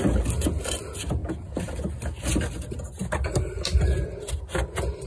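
Hands handling the fuel pump module's plastic top and lock ring in the tank opening: scattered light clicks, taps and scrapes.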